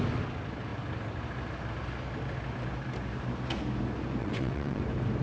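A London black cab's engine running and fading away in the first half-second as it pulls off, leaving a low steady street hum. A little past halfway come two sharp clicks from the key and latch of a front door being unlocked and opened.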